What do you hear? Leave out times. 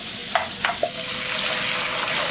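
Kitchen cooking sounds. First, wet squelching and clicking as hands rub marinade into chicken in a plastic tray.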